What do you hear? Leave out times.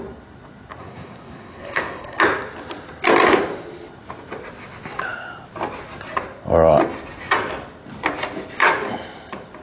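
Knife cutting flathead fillets on a chopping board: irregular short scrapes and knocks.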